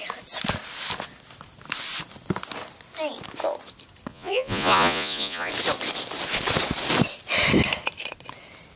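Knocks and clicks of a plastic toy doll seat and doll being handled, with short bits of quiet speech in between.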